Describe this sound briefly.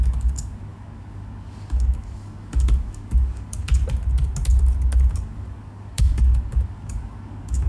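Typing on a computer keyboard: quick runs of key clicks, each with a light thud, broken by short pauses.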